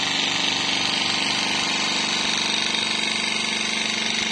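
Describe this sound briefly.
Small electric fan motor running at speed, spinning a metal ball on its shaft against a cable-wound coil: a steady mechanical hum made of several tones.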